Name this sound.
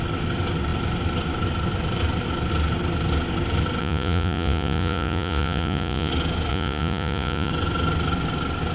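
machine hum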